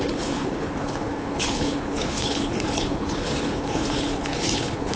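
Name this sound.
room tone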